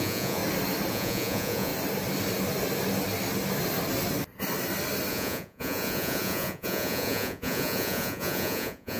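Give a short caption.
Propane weed-burner torch burning with a loud, steady rushing hiss as it heats and shrinks boat shrink-wrap film.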